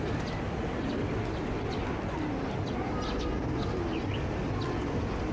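A flock of feral pigeons cooing continuously, many low overlapping coos, with short high chirps scattered over them.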